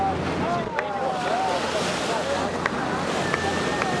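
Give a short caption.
Water rushing and splashing along the hull of a boat under way, with wind on the microphone and many sharp ticks.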